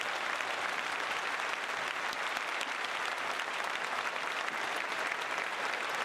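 Large concert-hall audience applauding, a dense, steady clapping.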